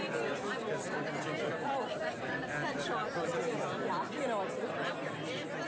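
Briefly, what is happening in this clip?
A man talking face to face with another, answering his question, over the chatter of a crowd in a packed hall.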